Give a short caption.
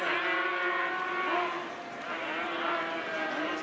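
Outboard engines of several O-500 class racing catamarans running at full throttle as the boats race past, a high, steady whine of overlapping engine notes.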